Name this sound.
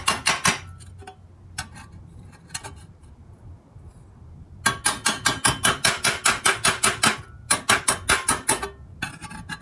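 hammer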